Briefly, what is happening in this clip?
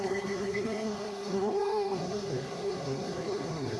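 CNC router spindle running with a steady, single-pitched whine while the bit cuts a wooden board.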